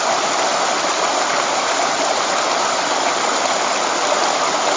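Mountain stream rushing steadily, an even unbroken rush of flowing water.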